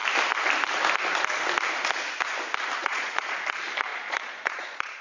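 Applause: spectators clapping after a table tennis point, a dense patter of claps that dies away about four and a half seconds in.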